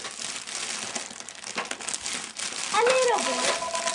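Foil and paper gift wrap crinkling and rustling as a present is unwrapped by hand, with a voice coming in about three seconds in.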